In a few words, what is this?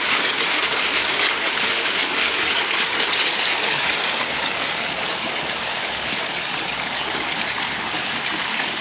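stream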